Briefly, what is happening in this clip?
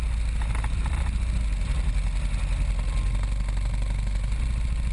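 ATV engine running steadily at low trail speed, heard up close from a camera mounted on the quad's rack.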